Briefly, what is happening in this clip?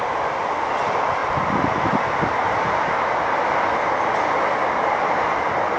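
A passing train heard from a distance.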